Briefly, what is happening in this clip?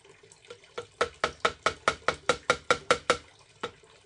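Stream water running steadily.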